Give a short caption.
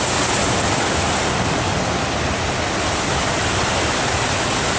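Ocean surf breaking on a beach.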